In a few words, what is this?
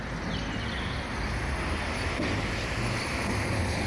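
traffic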